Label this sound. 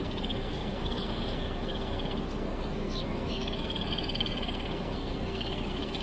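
little grebe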